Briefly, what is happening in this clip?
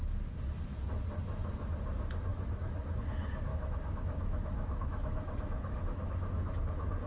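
A steady low rumble like an engine running at idle, with a few faint clicks over it.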